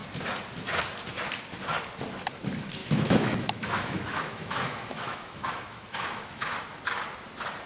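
Horse's hooves cantering on sand footing in a steady, even rhythm. A heavier thud comes about three seconds in, at the jump over a fence.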